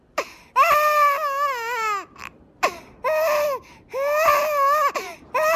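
A baby crying: four high-pitched cries with short breaks between them, the first and longest wavering up and down in pitch.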